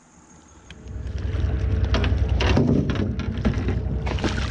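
A hooked crappie splashing and thrashing at the water's surface as it is led to the boat. From about a second in, a low rumble of wind on the microphone runs under it.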